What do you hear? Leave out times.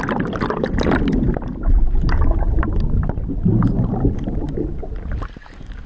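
Swimming-pool water heard from a camera plunged under the surface.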